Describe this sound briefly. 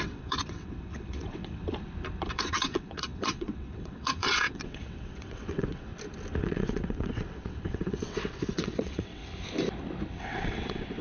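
Metal camp cookware being handled: scattered clinks and knocks of a steel pot and an aluminium mess tin on a small gas stove.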